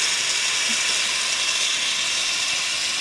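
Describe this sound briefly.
Instant Pot electric pressure cooker's steam release valve venting pressurised steam by hand after cooking.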